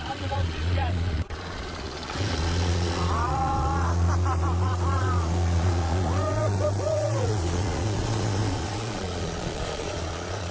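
Quad bike engine running at a steady pitch as it is ridden over sand, with a man's voice calling out over it.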